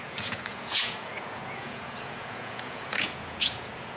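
Tarot cards being drawn and laid on a table: a few faint, short rustles and taps, the clearest about a second in and again after three seconds.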